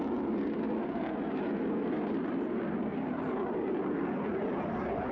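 Panavia Tornado's twin RB199 turbofan engines in flight: loud, steady jet noise with a deep rushing tone that holds level throughout as the jet banks through a turn.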